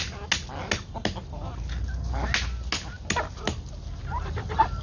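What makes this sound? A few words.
ladle knocking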